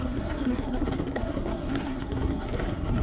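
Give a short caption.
Mountain bike riding along a dirt singletrack: tyres rolling over the trail and the bike rattling over bumps, with a steady low hum under it.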